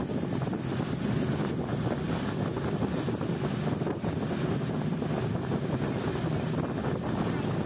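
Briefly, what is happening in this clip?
Longtail boat's engine running steadily under way, with wind buffeting the microphone.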